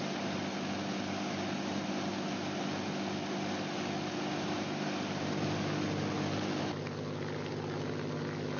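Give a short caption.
Two Rolls-Royce Merlin V12 aero engines running with their propellers turning, a loud, steady, deep engine drone.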